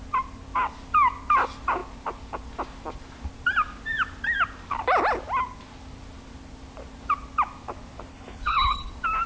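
Three-week-old Boston Terrier puppies whimpering, short high-pitched cries that fall in pitch, coming in scattered clusters with the loudest about five seconds in.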